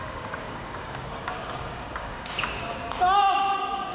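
Table tennis ball being hit back and forth in a rally, a crisp click off bats and table roughly every half second. About three seconds in, a player gives a loud, drawn-out shout, the loudest sound here.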